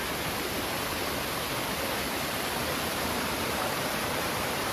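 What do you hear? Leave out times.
Shallow river water cascading over rocks, a steady rushing hiss.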